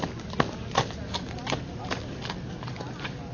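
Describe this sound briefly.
Quarter Horse's hoofbeats on the arena's dirt footing as it is led at a walk and jog.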